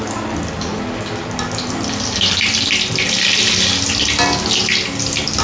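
Marinated chicken pieces deep-frying in hot oil in a steel kadai on high heat: a dense crackling sizzle that grows louder about two and a half seconds in.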